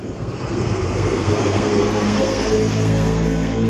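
A steady mechanical hum with a low rumble and a few steady low tones, building up over the first second.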